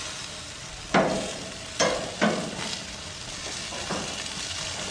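Bratwurst sizzling on a grill grate, a steady hiss broken by several sharp pops as the sausages spit fat.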